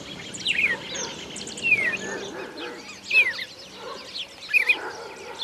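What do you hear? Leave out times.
Birds calling.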